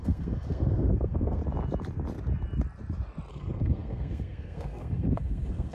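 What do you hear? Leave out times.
Footsteps crunching on packed snow, with knocks from handling the phone, over an uneven low rumble of wind on the microphone.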